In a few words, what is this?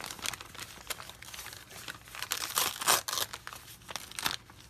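paper bag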